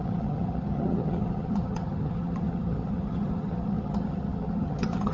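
Sparse clicks of a computer keyboard and mouse: a few single clicks, then a quick run of them near the end, over a steady low hum.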